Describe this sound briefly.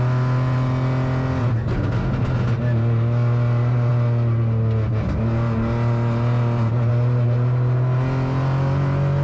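Opel Corsa Rally4's turbocharged three-cylinder engine heard from inside the cockpit at stage pace, repeatedly revving up and dropping in pitch through quick gear changes.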